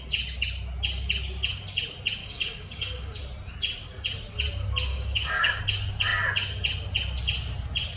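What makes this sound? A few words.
squirrel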